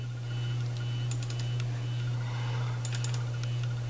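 A steady low hum, likely from the running desktop computer, with two small bursts of faint mouse clicks, about a second in and again near three seconds, as the media player windows are closed.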